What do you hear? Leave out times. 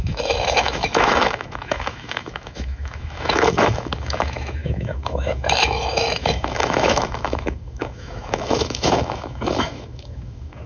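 Footsteps crunching irregularly on loose gravel, with a few sharper knocks and clicks among them.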